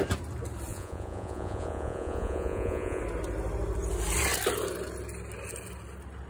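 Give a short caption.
Four-wheel-drive electric RC truck driving over dirt, its tyres scraping.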